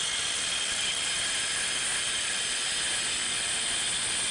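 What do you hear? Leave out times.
Angle grinder with a cut-off disc cutting through a steel pedal bracket clamped in a vise, giving a loud, steady, high-pitched whine.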